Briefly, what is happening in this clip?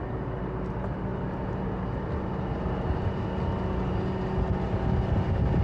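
Scania R124 truck's straight-six diesel idling with a steady hum.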